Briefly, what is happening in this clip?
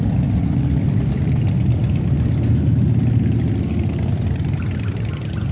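A column of cruiser and touring motorcycles riding past, many engines running together in a continuous low drone.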